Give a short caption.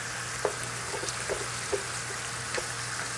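Butter sizzling steadily in a hot skillet under shrimp and linguine.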